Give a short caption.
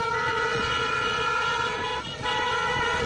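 Several horns honking together in long, overlapping steady blasts that stop and start, over the low rumble of a slow-moving column of vehicles and motorcycles.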